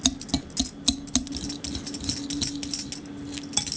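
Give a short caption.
Wire whisk beating cream cheese in a glass measuring jug.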